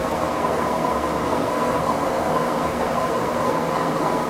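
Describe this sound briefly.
Steady background hum and hiss, with no distinct sounds standing out: room tone.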